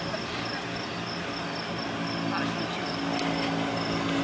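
Crickets chirping in an even, pulsing trill, over the low steady hum of an idling car engine.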